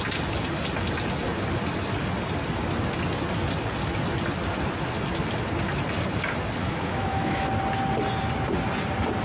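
Pork belly sizzling in a frying pan: a steady crackling hiss with scattered pops.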